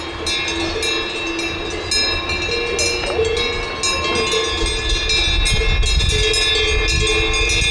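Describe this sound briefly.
Cowbells on grazing cattle clanking and ringing together in a steady jangle.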